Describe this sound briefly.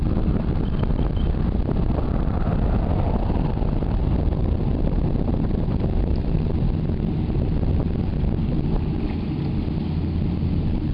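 Heavy diesel engine of a horizontal directional drilling rig running steadily, a constant low drone with a few faint clicks.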